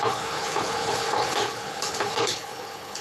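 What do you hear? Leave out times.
Metal spoon stirring crumbled paneer and spinach in a steel pan over a light sizzle of frying, with several sharp clinks and scrapes of the spoon against the pan.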